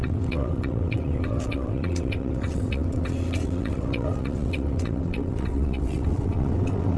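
Truck engine and road noise heard inside the cab while driving: a steady low rumble with a constant hum, dotted with many light clicks and rattles.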